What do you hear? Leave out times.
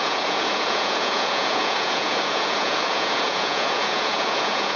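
Steady engine and airflow noise inside the cockpit of a Jodel DR1050 light aircraft in flight.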